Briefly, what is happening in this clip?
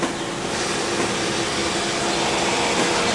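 Electric box fan running steadily.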